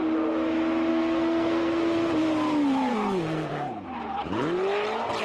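Simca 1000 rally car's four-cylinder engine held at high revs, then falling away steeply about two seconds in as the driver lifts off, and climbing again near the end as it accelerates past.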